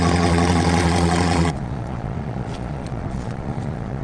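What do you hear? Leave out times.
A pickup truck's engine running and pulling away, with several abrupt changes in the sound.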